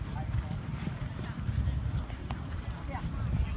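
Wind rumbling on the microphone over faint distant voices and horse hoofbeats, with one sharp click about two and a half seconds in.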